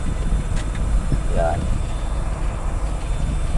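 Mitsubishi L300 van under way in third gear, its engine and road noise making a steady low rumble inside the cab, with a single brief click about a second in.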